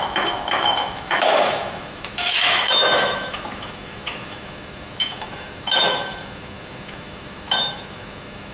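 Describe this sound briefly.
Metal clinking and ticking from a lathe's steel change gears and a wrench on their studs as a gear is fitted and its backlash set.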